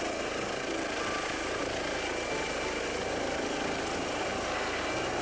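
Eurocopter EC135 air ambulance helicopter lifting off and climbing away: steady rotor and turbine noise with a thin, high-pitched whine running through it.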